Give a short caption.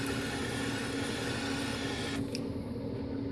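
Butane torch flame running with a steady hiss and a low hum.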